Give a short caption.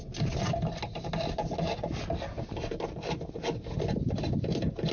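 Socket wrench working a bolt on a washing machine motor's casing while carbon brushes are fitted.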